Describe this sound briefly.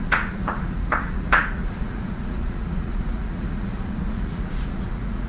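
Steady lecture-room hum.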